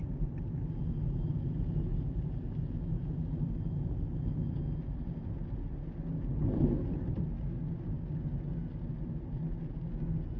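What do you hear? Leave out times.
Car driving on a wet road, heard from inside the cabin.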